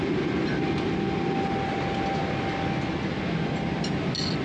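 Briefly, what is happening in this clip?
Steady low drone of an airliner cabin in flight, the engine and airflow noise heard from inside the seat.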